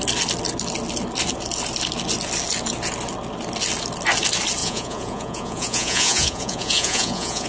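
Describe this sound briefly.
Plastic packaging around a sling bag crinkling and crackling as hands handle it and pull it open, a continuous run of small crackles.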